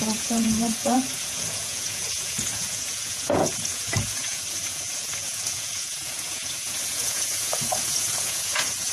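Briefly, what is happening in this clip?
Green peppers and tomato wedges sizzling steadily in oil in a frying pan. A few sharp knocks of a spatula against the pan come now and then as they are stirred.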